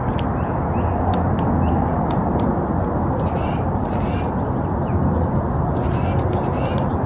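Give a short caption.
Small songbirds at a winter feeder calling: many short, high chips and quick falling whistles scattered throughout, over a steady low background rush.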